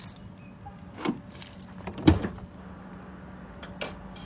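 A few sharp knocks and thumps, three of them standing out, the loudest a little past two seconds in, over a steady low hum.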